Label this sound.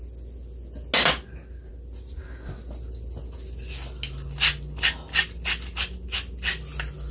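kitchen utensil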